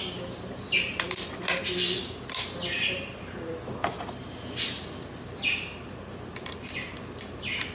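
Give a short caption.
Metal-on-metal handling of an aluminium pistol mock-up built on a Gevarm open-bolt .22 action.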